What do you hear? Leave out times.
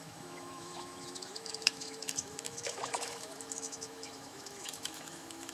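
Irregular light clicks and taps from a fishing rod and reel as a bluegill is hooked and reeled up out of the water.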